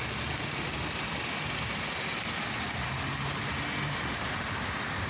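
Road traffic: cars and pickup trucks idling and pulling away, a steady low engine rumble that swells for a moment about halfway through.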